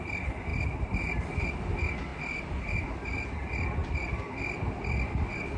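Cricket chirping steadily, a single high chirp repeated a little over twice a second over a low background rumble: the comedic 'crickets' cue for an awkward silence.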